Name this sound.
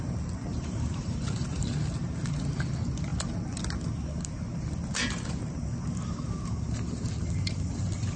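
wood fire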